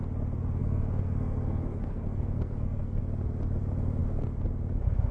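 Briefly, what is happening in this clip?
Harley-Davidson Freewheeler trike's Twin Cam 103 V-twin on its factory exhaust, heard from the rider's seat.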